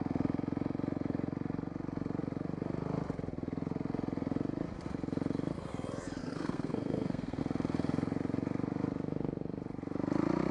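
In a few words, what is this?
dirt bike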